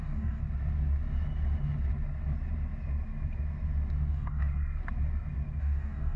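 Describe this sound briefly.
Steady low rumble of wind rushing over an action camera's microphone in paraglider flight, with a few faint scattered clicks.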